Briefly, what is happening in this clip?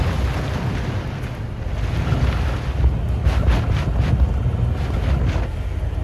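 Lexus GX470's 4.7-litre V8 engine pulling the stuck SUV through deep snow.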